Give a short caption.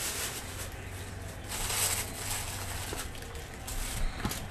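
Tissue packing paper rustling and crinkling in repeated bursts as hands pull it out of a cardboard mailer box and unwrap it.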